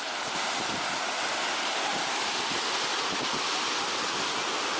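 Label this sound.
ocean waves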